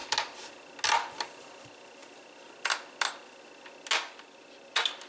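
Hand mixer acting up in a bowl of cream cheese icing: about seven sharp clicks and knocks spread over a few seconds, with a faint steady high whine underneath.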